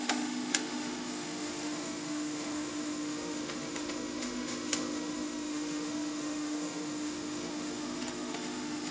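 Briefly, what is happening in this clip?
Steady machine hum from a 75 kg industrial washing machine and its motor-drive cabinet, with a few sharp clicks scattered through.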